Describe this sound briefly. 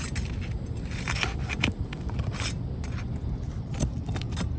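Flat steel pry bar worked under asphalt shingle tabs: irregular metal scrapes and clicks as the shingles' seal strips are broken loose.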